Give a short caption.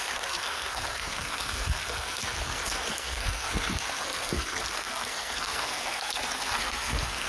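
Irrigation water running along a dirt furrow, a steady rushing trickle, with low wind rumble on the microphone and scattered small ticks.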